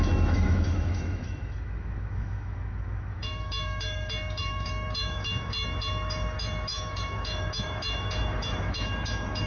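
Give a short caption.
Mechanical railroad grade-crossing bell ringing, its clapper striking in a fast, even run with the bell's tone ringing on between blows as the crossing gates come down.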